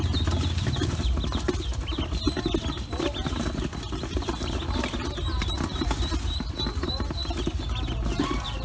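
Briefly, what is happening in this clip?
A group of black and yellow ducklings peeping, many short high calls overlapping in a steady stream.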